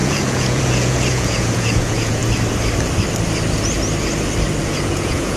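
A bird calling in a quick series of short, high chirps over steady wind and water noise. A low steady hum runs under it through the first half.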